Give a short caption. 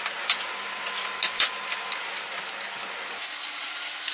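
Scattered small plastic clicks and taps as the housing and clock-spring reel of a steering column switch module are handled and fitted together.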